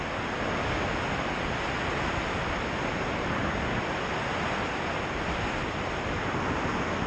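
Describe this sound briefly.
Steady rush of air streaming past a camera mounted outside a soaring glider, with no engine note.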